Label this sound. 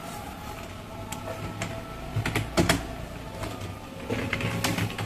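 keyboard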